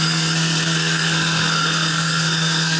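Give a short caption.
CNC wood lathe running and turning a wooden blank: a steady motor hum under the noise of the cutter working the wood.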